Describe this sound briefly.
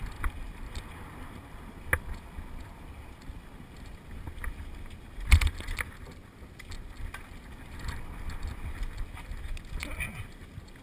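Mountain bike riding down a dirt singletrack, heard from a helmet-mounted camera: tyres rolling over dirt and leaves with wind rumble on the microphone, and scattered sharp knocks and rattles from the bike over bumps.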